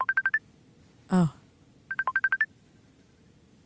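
Facebook incoming video-call ringtone: a rapid run of short high beeps, then a second run about a second and a half later.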